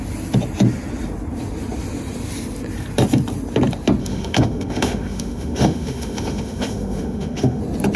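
Irregular light clicks and knocks as the chrome exterior handle of a 2016 Kia Optima's rear door is fitted and pulled into place in the door.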